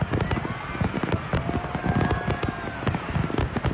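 Aerial fireworks display: a dense, rapid barrage of bangs from shells bursting, going on without a break.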